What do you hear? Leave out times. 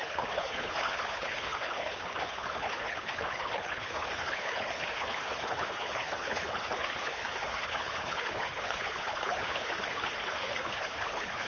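American River rushing through a small rocky rapid.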